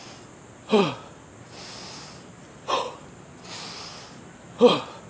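A man doing deliberate deep breathing after a workout. A hissing inhale alternates with three forceful exhales about two seconds apart, each a loud voiced "hah" that falls in pitch.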